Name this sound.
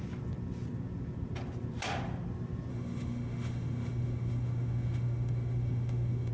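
hum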